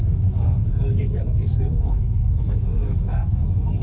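Steady low rumble of road and engine noise inside a moving car's cabin, with a man's voice talking over it.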